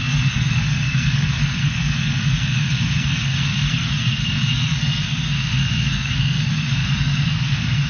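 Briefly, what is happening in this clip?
Engines of Swiss Air Force F/A-18 Hornets, twin General Electric F404 turbofans, running on the runway: a steady high whine over a deep rumble.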